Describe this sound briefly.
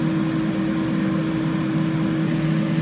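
Steady low machine hum of a small room, with a few soft clicks and knocks.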